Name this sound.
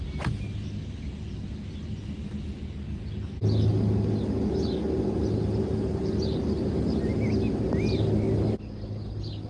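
golf club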